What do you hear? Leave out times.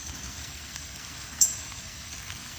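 Handling noise from shade cloth, zip ties and scissors: three short sharp clicks.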